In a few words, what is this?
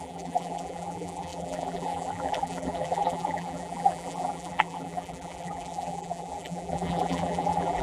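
underwater ambience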